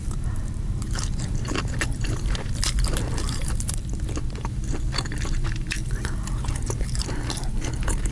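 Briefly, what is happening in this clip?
Close-miked chewing of a mouthful of deep-fried striped bass, rice and cucumber: many quick wet clicks and crunches.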